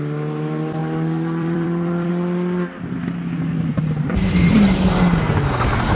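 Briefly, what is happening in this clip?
Rally car engine revving hard, its pitch climbing and dropping again and again through rapid gear changes.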